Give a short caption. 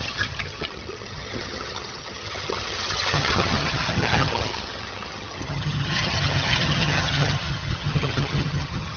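Sea water washing and lapping against the rocks of a rocky shoreline.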